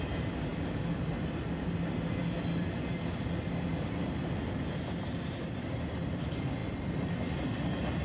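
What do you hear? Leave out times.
Freight cars of a mixed freight train rolling past on steel wheels and rails, a steady loud noise.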